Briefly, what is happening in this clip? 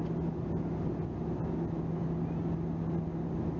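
Steady in-flight cabin drone of an Airbus A320's CFM56 turbofan engines and rushing airflow, a dense low rumble with a constant hum underneath.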